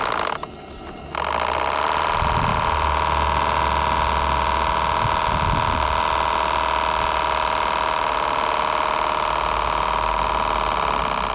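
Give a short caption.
Model V-twin steam engine (Q series) running on test, a steady, fast mechanical buzz.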